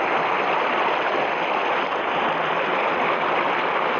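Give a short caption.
Steady rush of a small, shallow mountain stream running over rocks and riffles.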